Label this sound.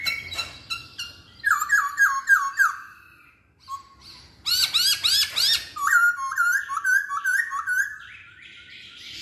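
laughingthrush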